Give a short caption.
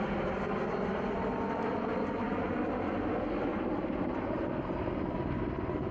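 Mil Mi-26 heavy-lift helicopter's rotor and turbine noise, a loud steady drone.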